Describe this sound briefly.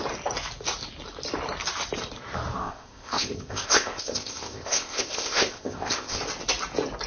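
Two people slurping fire hot spicy instant noodles and chewing them, a run of irregular wet slurps and mouth sounds close to the microphone.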